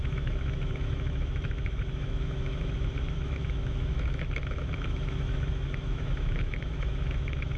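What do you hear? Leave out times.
Helicopter engine and rotor noise heard from inside the cabin in flight: a loud, steady low drone with a few steady tones running under it.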